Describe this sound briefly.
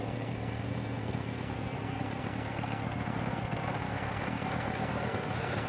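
Ogawa XT600 self-propelled flail mower's 420cc single-cylinder OHV engine running steadily as its flail rotor mulches brush and grass.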